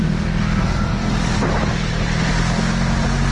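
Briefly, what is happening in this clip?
Polaris RZR XP 1000's engine heard from on board, running steadily at low trail speed, with tyre and trail noise and a few short knocks as the machine works over rough snowy ground.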